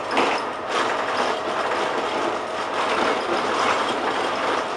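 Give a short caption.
Inside a moving Volvo Plaxton President double-decker bus.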